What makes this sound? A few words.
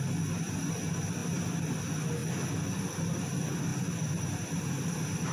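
kitchen equipment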